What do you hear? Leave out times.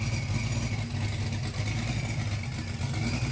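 Chevrolet Corvette C7 V8 engine running steadily.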